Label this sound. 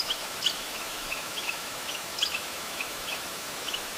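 bird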